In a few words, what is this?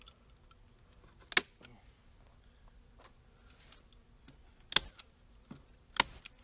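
staple gun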